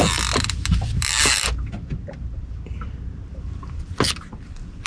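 Fishing reel's ratchet running in two short bursts, the second and louder one ending about one and a half seconds in, followed by a few scattered clicks and knocks.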